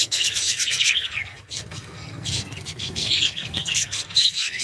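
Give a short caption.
A flock of budgerigars chirping and chattering all at once, a dense, continuous mass of high chirps.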